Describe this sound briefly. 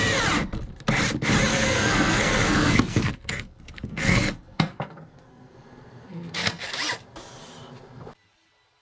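Cordless drill boring a hole through a wooden countertop for a sink drain: a few short bursts.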